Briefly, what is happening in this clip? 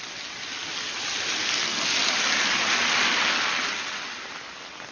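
Steady rain falling, with a car passing on the wet road.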